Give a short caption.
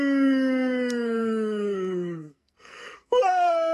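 A man's voice holding a long, loud wailing note that slowly falls in pitch.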